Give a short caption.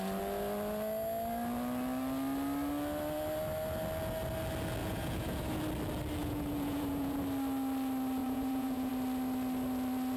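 2013 Kawasaki ZX-6R 636's inline-four engine running at speed, with wind rushing over the bike.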